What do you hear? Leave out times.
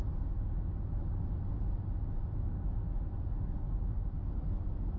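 Car driving along a road: a steady low rumble of road and engine noise that does not change.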